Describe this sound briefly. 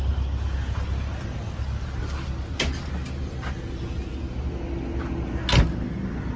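Low rumble of a JCB 3DX backhoe loader's diesel engine, broken by several sharp knocks and metal clanks around the cab.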